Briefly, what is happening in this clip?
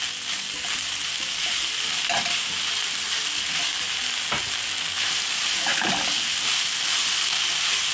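Fried rice and vegetables sizzling in a nonstick frying pan while a wooden spoon stirs through them: a steady hiss with a few louder scraping strokes.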